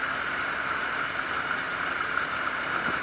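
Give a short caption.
Zenair 701 light aircraft engine idling steadily on the ground, its propeller turning slowly.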